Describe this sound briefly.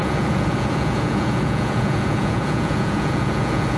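Caterpillar generator set engine running steadily off-load at about 1500 rpm.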